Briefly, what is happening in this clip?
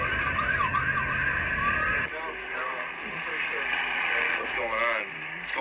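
Muffled voices over a steady rumble.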